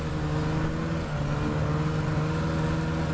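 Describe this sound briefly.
Snowmobile engine running at a steady travelling speed, its pitch holding mostly even with a couple of brief small dips.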